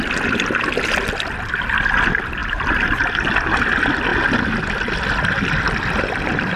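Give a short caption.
Steady rushing of river water heard underwater through a submerged camera, with an even hiss that is strongest in the upper middle range.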